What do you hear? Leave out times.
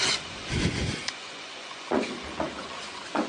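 Goats knocking and bumping against the wooden boards of their pen.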